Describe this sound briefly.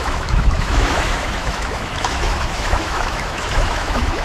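River current rushing steadily past the ice edge.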